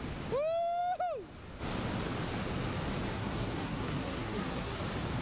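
Large waterfall on the White Drin river: heavy white water pouring over rock with a steady rushing noise, fuller and louder from about one and a half seconds in.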